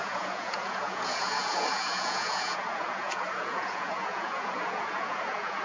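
Steady outdoor background hiss with a faint hum, and a camera lens zoom motor whirring for about a second and a half starting about a second in, followed by a single sharp click.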